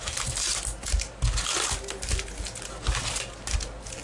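A cardboard hockey-card hobby box being handled and its wrapped card packs pulled out: crinkling wrappers with irregular light clicks and soft knocks against the box and table.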